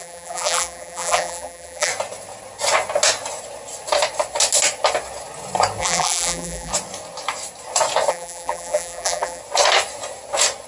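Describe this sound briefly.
A paper printout being torn, crumpled and chewed: scattered short crackles and rustles.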